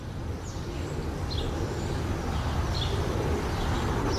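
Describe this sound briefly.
Outdoor ambience.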